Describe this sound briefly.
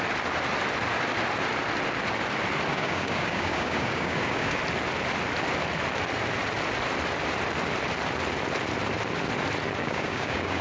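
Torrential rain pouring down in a dense, steady hiss.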